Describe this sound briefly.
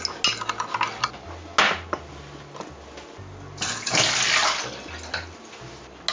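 Metal spoon stirring a sauce in a glass bowl, clinking against the glass in quick runs of rattling taps, with a few short pours of liquid into the bowl.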